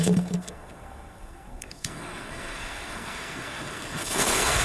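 Rustling handling at the start, then one sharp click as a jet lighter is sparked about two seconds in, followed by the steady hiss of its flame, which grows louder near the end.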